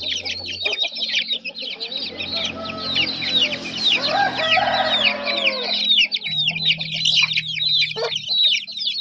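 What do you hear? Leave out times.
A flock of young Bhimavaram game-fowl chicks peeping constantly and rapidly while they peck at feed. Longer, lower calls from grown chickens break in several times.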